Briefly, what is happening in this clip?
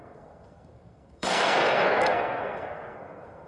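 Taurus 692 Tracker revolver firing .357 Magnum rounds in double action.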